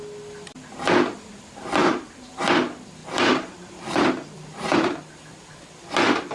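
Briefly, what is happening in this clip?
A heavy cleaver chopping a carrot on a cutting board.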